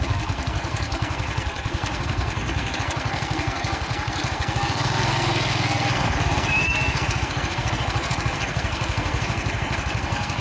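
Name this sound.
vehicle engine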